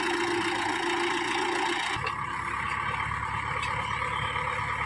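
Mahindra 475 tractor's diesel engine running steadily, the engine sound changing abruptly about one and a half seconds in.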